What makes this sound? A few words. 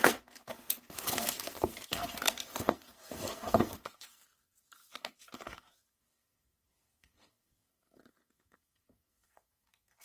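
tearing material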